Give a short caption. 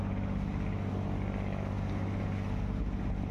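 Fishing boat's engine running at a steady speed, a loud unbroken low drone.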